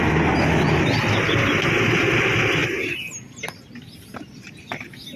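Steady engine noise with a low hum, dying away about three seconds in. After that, birds chirp and there are a few faint sharp clicks.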